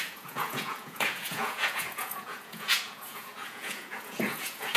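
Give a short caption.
Large dog panting and snuffling in short, irregular bursts as it wrestles with a cat on a hard floor.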